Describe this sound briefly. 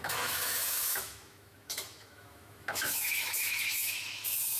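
Several bursts of loud hissing.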